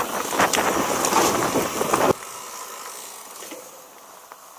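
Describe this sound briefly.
Mountain bike rattling and knocking down a rough, rocky dirt trail, with wind buffeting the chest-mounted camera's microphone.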